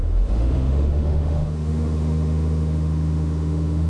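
700 hp MAN truck-trial truck's diesel engine pulling away: its pitch rises over the first couple of seconds, then it runs at a steady, even note.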